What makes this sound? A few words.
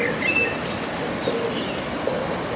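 bird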